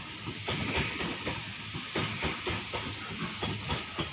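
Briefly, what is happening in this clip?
Covered freight wagons of a passing goods train rolling by close at hand: wheels clattering over rail joints in a quick, uneven beat, over a steady high hiss of wheels on rail.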